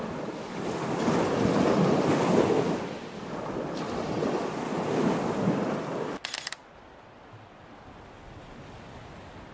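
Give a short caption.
Small waves washing in and drawing back over a shore of small white pebbles.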